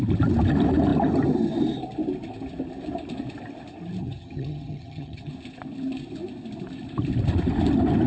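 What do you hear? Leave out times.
Scuba diver's breathing heard underwater through a GoPro housing.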